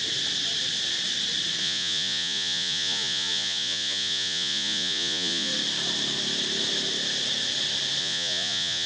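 A steady insect chorus: a continuous high-pitched drone that does not let up.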